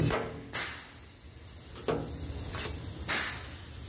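Pneumatic rivet gun setting pop rivets into a steel cart: several quick trigger pulls, each a short, sharp hiss of air. The first pull seats the rivet and the second pulls it in and snaps it off.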